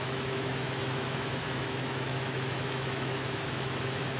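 Steady mechanical hum: a low drone with a fainter higher tone over an even hiss, unchanging throughout.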